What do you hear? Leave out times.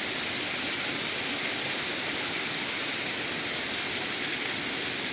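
Shallow rocky stream flowing over stones: a steady sound of running water.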